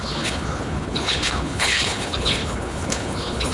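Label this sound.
bird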